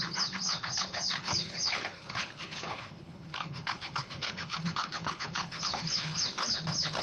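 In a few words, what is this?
scissors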